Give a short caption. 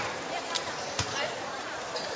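A volleyball being struck by hand.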